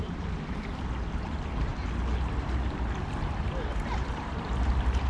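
Water running steadily in a small shallow stream.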